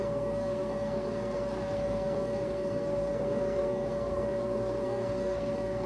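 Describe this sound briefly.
Wire ferry under way: its drive machinery runs steadily with a constant droning hum and a steady whine, over an even rush of noise.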